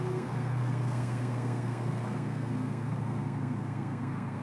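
Car engine and road noise heard from inside the cabin while driving along at steady speed: a continuous low drone with tyre and wind hiss above it.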